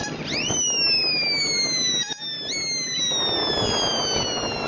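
A siren wailing: a high whine that shoots up quickly, then sinks slowly, is pushed back up about halfway through, and sinks again.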